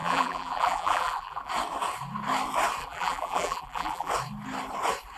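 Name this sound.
scalp scrubber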